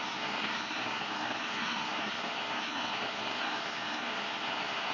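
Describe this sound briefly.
Off-road 4x4's engine running steadily while the vehicle sits in deep mud.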